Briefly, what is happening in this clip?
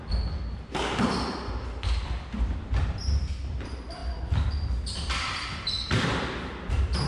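Squash rally.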